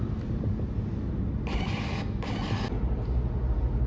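Portable thermal receipt printer printing a test page: a steady mechanical buzz of the paper feed, with two short louder passes a little after halfway.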